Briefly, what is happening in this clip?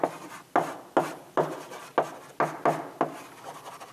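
Chalk writing on a blackboard: an irregular string of about a dozen sharp chalk taps with short scratches as letters and symbols are written.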